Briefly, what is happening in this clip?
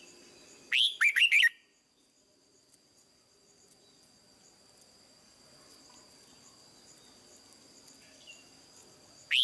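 Red-whiskered bulbul singing.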